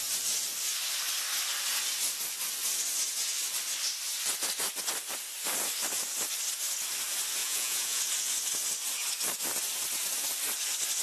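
Compressed air from a handheld air blow gun, blown over a rifle to dry off brake-cleaner residue. It makes a loud, steady hiss that wavers in strength, with short gusts about halfway through and again near the end.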